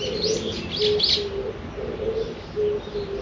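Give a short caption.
Small birds chirping and twittering in short high calls.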